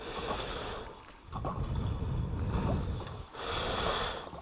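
Gasoline pouring from a Ski-Doo LinQ gas can's yellow lock spout into an ATV's fuel tank, gurgling and flowing unevenly.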